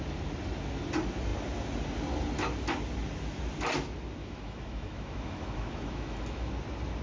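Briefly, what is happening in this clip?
Forklift engine running with a steady low rumble, with several sharp clunks from the machine.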